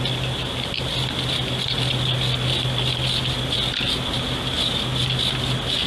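Sticks of sidewalk chalk being rubbed against small handheld metal graters, giving irregular scratchy rasps and light clicks. A steady high-pitched insect buzz runs underneath.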